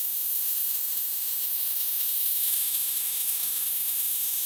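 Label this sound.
aerosol spray can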